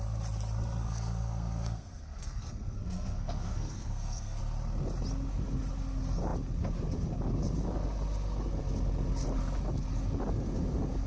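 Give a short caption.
JCB 3DX backhoe loader's diesel engine running steadily under load while the machine works in loose sand.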